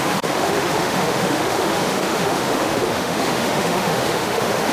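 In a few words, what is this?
stream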